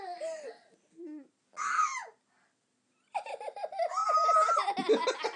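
Laughter with a toddler's high giggles and squeals: a short burst about one and a half seconds in, a brief pause, then hard continuous laughing from about halfway, with one held high squeal.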